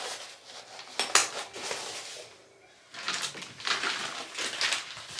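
Rustling of a fabric pouch being folded and rolled up by hand, with a sharp clack of a small object on the hard countertop about a second in. A second, longer run of rustling follows near the end.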